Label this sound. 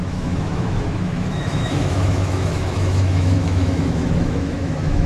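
car engine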